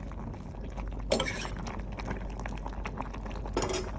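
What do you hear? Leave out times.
A ladle stirring simmering sour curry in a stainless steel pot, with a steady bubbling and a handful of sharp clinks of the ladle against the pot.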